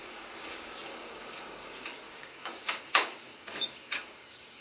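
A handful of sharp clicks and knocks, about half a dozen in two seconds, the loudest a little past halfway, over faint steady background noise.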